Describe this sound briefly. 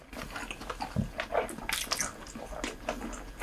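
Close-miked eating sounds of soy-sauce marinated raw lobster: wet chewing, sucking and smacking with many small clicks.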